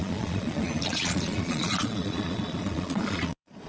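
Thin chicken gravy in a pan splashing and dripping in a few small wet taps as it is stirred and chicken pieces are dipped in, over a low steady hum. The sound cuts out briefly near the end.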